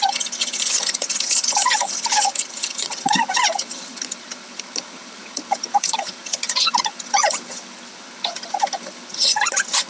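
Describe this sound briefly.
Album contents handled by hand on a desk: irregular rustling and crinkling of paper and plastic sleeves, small taps and clicks, and photobook pages being turned, with a couple of sharper clicks.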